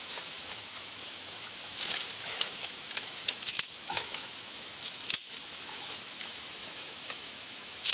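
Dry branches and twigs being snapped by hand, with several sharp cracks a second or more apart and rustling of dry leaf litter.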